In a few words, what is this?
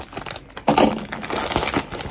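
plastic bag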